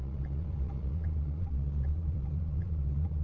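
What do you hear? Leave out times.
Road noise inside a car's cabin at highway speed: a steady low rumble of tyres and engine.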